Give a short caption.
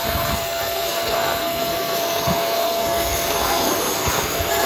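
Carpet extractor's suction motor running steadily with a constant whine as its wand sucks water out of a shag rug.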